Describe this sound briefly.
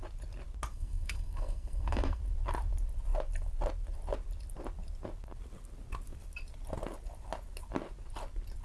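Close-miked biting and chewing of chalk bars coated in clay paste: many crisp, irregular crunches as the chalk breaks and is ground between the teeth, over a steady low hum.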